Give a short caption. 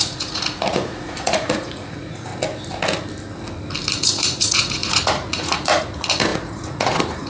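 A dog eating dry kibble from a bowl: irregular crunching and chewing, with kibble and teeth clicking and rattling against the bowl.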